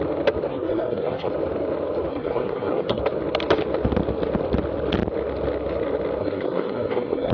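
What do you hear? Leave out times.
Steady wind rush on the microphone and tyre hum from a road bike riding at 20 to 30 mph in a pace line, with a few sharp clicks scattered through.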